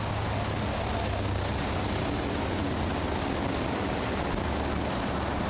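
Steady rush of a shallow river running over a rocky riffle, an even, unbroken noise.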